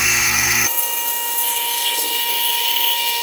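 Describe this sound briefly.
Tormek wet sharpening machine running: its motor hums steadily while the coarse side of a stone grader is held against the turning wet grindstone, a steady grinding hiss that gives the stone its rough grit.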